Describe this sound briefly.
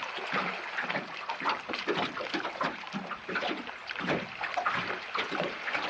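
Small waves slapping and lapping against a boat's hull in quick, irregular splashes.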